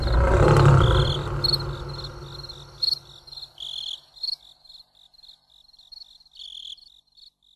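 A lion's roar dying away in the first two seconds, then crickets chirping steadily at about four chirps a second, with a few louder chirps in between.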